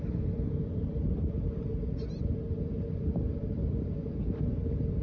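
Fire boat's engine running steadily at low speed, a low rumble with a steady hum. A few brief high chirps about two seconds in.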